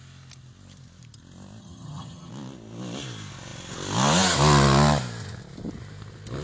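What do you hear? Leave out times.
Dirt bike engine revving up and down as it rides, its pitch rising and falling again and again.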